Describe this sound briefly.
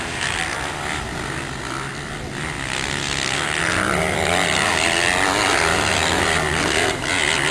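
Several motocross dirt bikes racing, their engines revving up and down as they accelerate out of turns and over jumps, the pitches of different bikes overlapping and gliding.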